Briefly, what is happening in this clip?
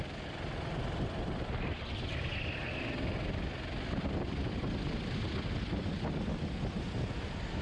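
Go-kart engine revving up and falling back again and again as the kart brakes and accelerates through the corners, heard from onboard under heavy wind noise on the microphone.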